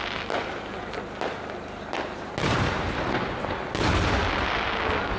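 Aerial firework shells bursting in the sky. Several sharp cracks come about a second apart, then two heavy booms about two and a half and three and a half seconds in. The second boom is the loudest and is followed by a long, rolling rumble.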